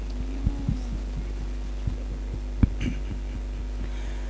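Steady electrical hum from a public-address sound system, with several short dull thumps, the loudest near three seconds in, typical of a microphone being handled.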